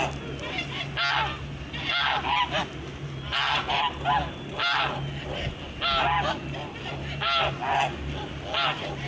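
Kholmogory geese honking: short calls, one or two a second at irregular intervals, sometimes two or three in quick succession.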